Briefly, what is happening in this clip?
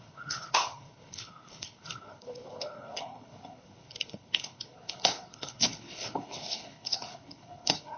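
Scattered handling noises of papercraft work: light taps, clicks and rustles of cardboard and paper.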